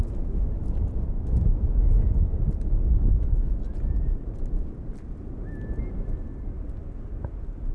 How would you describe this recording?
The sound of the wind, Cold weather, Birds sound, Windy, Zoom H6 MS+Rode NT4